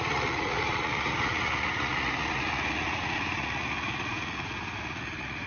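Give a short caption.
Two-wheel power tiller's single-cylinder diesel engine running steadily under load while its cage wheels work through wet mud.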